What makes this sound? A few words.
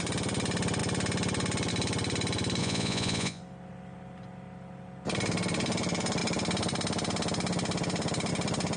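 impact wrench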